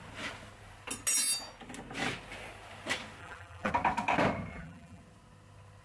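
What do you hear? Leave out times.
Metal hand tools clinking and knocking against a metal lathe's tool post and carriage while chips are cleared from the boring tool.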